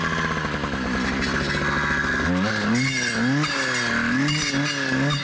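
Two-stroke clearing saw engine running at steady revs, then revved up and down about five times from about two seconds in.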